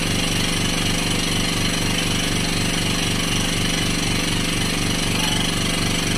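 Mini airbrush air compressor with a single-piston motor, mains-powered and rated at 23 litres a minute, running steadily with no hose attached. It gives a constant motor hum with a fast, even pulsing beat.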